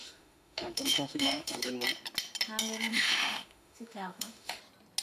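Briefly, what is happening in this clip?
Metal spoon scraping and clinking against a stone mortar while scooping out crushed peanuts, in four or five short bouts with brief pauses between.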